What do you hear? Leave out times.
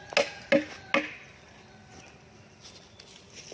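Three sharp knocks on the wooden lid of a stingless-bee hive box in quick succession, as the lid is tapped down into place to close the hive.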